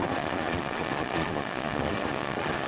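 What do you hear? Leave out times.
Freight train of cement tank wagons running through the station without stopping.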